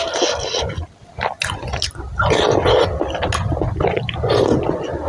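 Close-miked chewing of soup vegetables from sayur asem, with wet mouth noises and small irregular crunches, and a spoon clinking against the bowl near the end.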